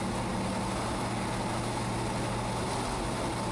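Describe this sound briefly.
Steady engine and road noise heard inside a vehicle cabin while driving at highway speed.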